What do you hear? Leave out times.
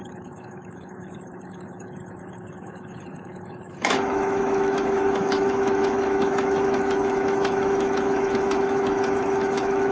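Canon PIXMA iP2770 inkjet printer running a nozzle-check test print: a few clicks.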